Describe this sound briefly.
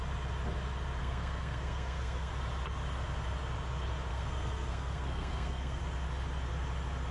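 A heavy truck's diesel engine idling, a steady low rumble.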